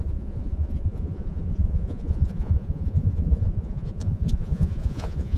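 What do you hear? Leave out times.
Steady low rumble of a car's engine and road noise heard from inside the cabin, with faint scattered ticks.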